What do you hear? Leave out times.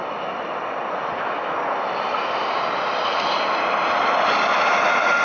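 Class E193 Siemens Vectron electric locomotive hauling an intermodal freight train as it approaches on the track.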